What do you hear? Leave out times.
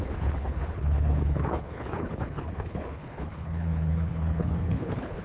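Wind buffeting the microphone over the rumble of a Jeep driving on a dirt road.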